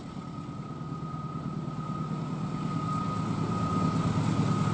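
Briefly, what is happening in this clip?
Freight train passing.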